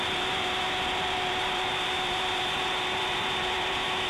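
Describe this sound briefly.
Router spindle on a home-built Solsylva three-axis CNC router running at full speed while cutting MDF: a loud, steady whine of unchanging pitch over the hiss of the cut.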